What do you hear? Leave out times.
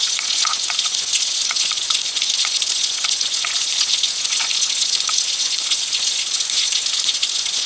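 Underwater reef crackle: a steady fizzing of countless tiny clicks, typical of snapping shrimp, with a few louder single snaps scattered through it.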